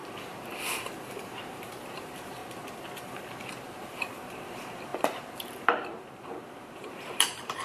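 A plastic furikake shaker being shaken and handled over a plate of rice, with a few sharp clicks and taps against the tray in the second half.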